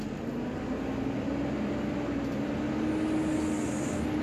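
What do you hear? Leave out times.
Volvo B7TL double-decker bus, heard from the upper deck: the engine runs under a whining, hoover-like cooling fan.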